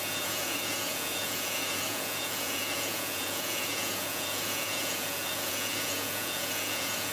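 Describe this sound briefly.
Crankshaft grinder's abrasive wheel grinding a main journal of a 305 Chevrolet crankshaft on a roughing pass, cleaning up the journal's radius and wall.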